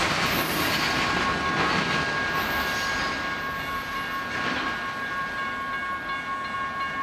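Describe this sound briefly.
Loaded autorack freight cars rolling past, wheels clattering over rail joints and the diamond crossing with occasional high wheel squeal. After the last car passes the rumble falls away and a railroad crossing bell is left ringing steadily.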